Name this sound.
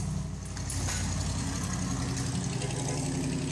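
gear buckles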